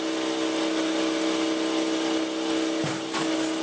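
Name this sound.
lathe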